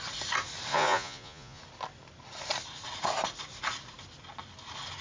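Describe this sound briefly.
Needle and thread being pulled by hand through scrapbook paper, with the sheet being handled: several short, irregularly spaced scratchy pulls and rustles.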